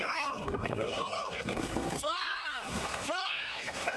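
Men shouting in three drawn-out cries that rise and fall in pitch, over a steady rush of wind on the microphone.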